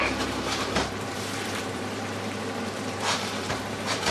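Wooden spoon stirring a thick ground-meat and tomato-paste sauce as it simmers in a frying pan, a wet bubbling and squishing with a few knocks of the spoon against the pan.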